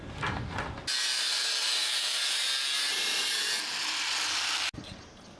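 Angle grinder disc grinding into a heavy-wall steel pipe: a harsh, even grinding noise that starts abruptly about a second in, eases a little near the end and stops sharply. Before it there is a low rumble with a few light knocks.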